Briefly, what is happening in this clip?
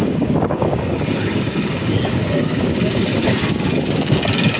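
Sanghamitra Express passenger train rumbling steadily.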